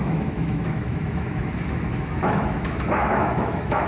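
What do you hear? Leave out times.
Metal clicks and short scrapes of a hand tool on the dish's steel feed-support rods and mounting ring as the bolts are tightened.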